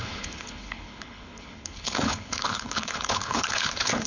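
Metal watches and costume jewellery clinking and rattling against each other as a hand rummages through a box of them. The sound is quieter for the first couple of seconds, then comes as a quick run of clinks in the second half, the loudest about two seconds in.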